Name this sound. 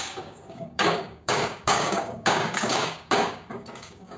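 hammer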